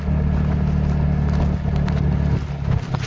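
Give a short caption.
Motorbike engine running steadily while riding, with wind rushing over the microphone and scattered sharp clicks.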